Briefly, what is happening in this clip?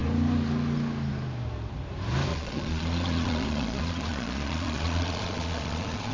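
Formula Offroad buggy engine revving hard under full throttle as it climbs a steep dirt slope, the pitch repeatedly rising and falling as the driver works the throttle.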